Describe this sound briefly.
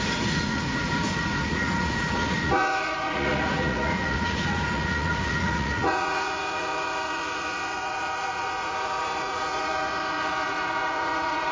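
Union Pacific diesel locomotive horn sounding a multi-note chord in the grade-crossing pattern: two long blasts, a short one and a final long one held on. Under it run the rumble and clatter of a passing freight train's cars and a crossing bell ringing steadily.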